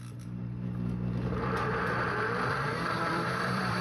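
Pampered Chef Deluxe Cooking Blender's motor running on its jam setting, its blade chopping through chunks of apple. It is one pulse of the program's start-stop blending cycle and grows louder over about the first two seconds, then runs steadily.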